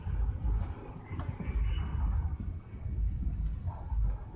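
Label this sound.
cricket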